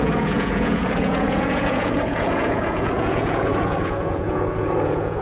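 A Goodyear FG-1D Corsair's Pratt & Whitney R-2800 Double Wasp radial engine and propeller running as the fighter lands. Its pitch drops at the start, then holds steady.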